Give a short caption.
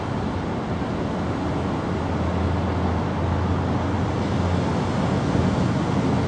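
Steady low rumble and hiss of outdoor background noise.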